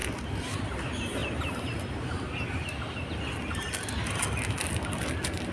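Goods train of covered box wagons rolling past, a steady low rumble of steel wheels on rail with frequent clicks and rattles from the wagons.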